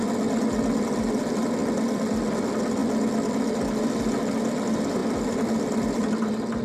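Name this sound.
drill press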